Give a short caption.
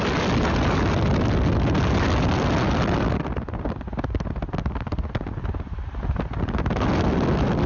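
A car driving at speed.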